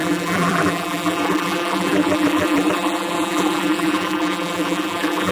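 Electric hand mixer running steadily, its beaters turning in thick butter sponge cake batter in a stainless steel bowl, with a quick run of small clicks about one and a half seconds in.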